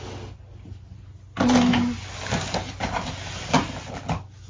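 Paper and packaging being handled while gift wrapping: a boxed toy is moved on wrapping paper, starting with a sudden burst of rustling about one and a half seconds in, followed by scattered crinkles and taps.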